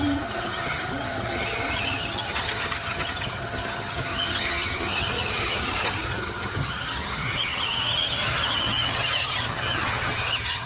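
1/8-scale GT8 electric RC cars with 6S brushless motors racing on an asphalt track: a high-pitched motor whine that rises and falls as they accelerate and brake. It is loudest about three-quarters of the way through, with a rush of tyre noise as a car passes close.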